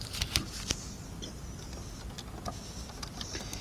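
Light clicks and knocks of fingers handling a plastic Lego model, a quick cluster in the first second, then a few faint ticks over low steady hiss.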